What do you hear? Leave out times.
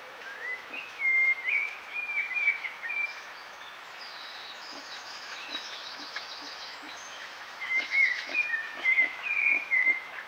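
A songbird singing over a faint steady hiss.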